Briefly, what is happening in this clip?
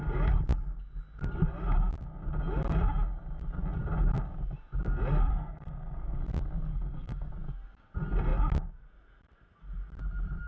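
Radio-controlled crawler driving in stop-start bursts, its electric motor whining on and off and wavering in pitch, with heavy rumble and sharp clicks and knocks as it moves.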